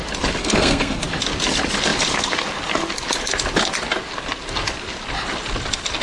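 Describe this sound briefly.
Mountain bike riding over a rough, stony trail: a steady crunch of tyres with scattered sharp clicks and rattles.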